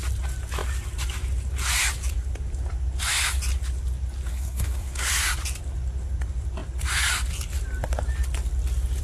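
Four short hisses from a hand sprayer nozzle misting streptomycin solution onto Shine Muscat grape flower clusters for seedless treatment, spaced about one and a half to two seconds apart.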